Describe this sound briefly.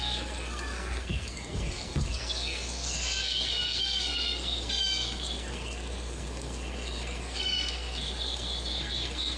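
Wild backyard songbirds chirping and twittering on and off throughout.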